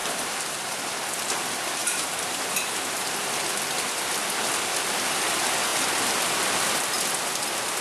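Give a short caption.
Heavy thunderstorm rain falling steadily on foliage, paving and wooden decking: a dense, even hiss of drops.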